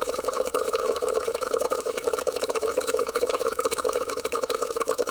Sound effects > Natural elements and explosions
Thin and tinny water bubbles. Looped.